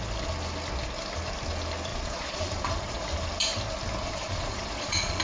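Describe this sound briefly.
Lamb, onion and tomato frying in olive oil in a stainless steel pot: a steady, soft sizzle.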